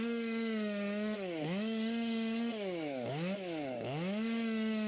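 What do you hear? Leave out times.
Top-handle chainsaw running at full throttle, cutting into a Norway maple trunk. Its pitch drops and picks up again a few times as the throttle eases off.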